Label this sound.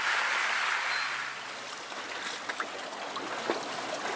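water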